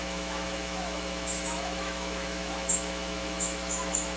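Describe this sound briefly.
Steady electrical mains hum.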